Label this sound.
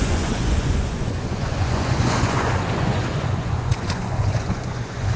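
ocean surf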